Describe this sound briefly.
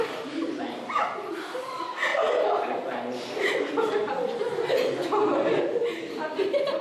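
Girls' voices talking indistinctly and chuckling.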